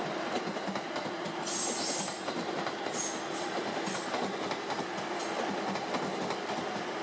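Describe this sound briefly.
A JR East E231 series electric multiple unit rolling past at low speed over rail joints and points, a steady rumble with a low hum underneath. Wheel clicks and short high squeals come now and then.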